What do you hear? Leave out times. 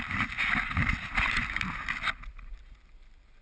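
Skis hissing and scraping over packed snow during a downhill run.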